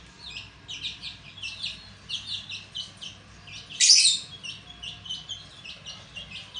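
Young chicks peeping in many short, quick chirps, with one louder, shrill bird call about three and a half seconds in.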